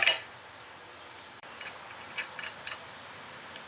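Small metal clicks and taps of a wrench working a nut on a wire terminal being bolted to a rectifier plate. A cluster of sharp clicks comes right at the start, then scattered fainter ticks.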